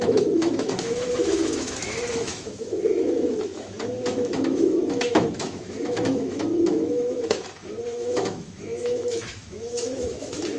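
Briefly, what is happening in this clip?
Domestic pigeon cooing, a steady run of repeated coos, with a few sharp clicks in between.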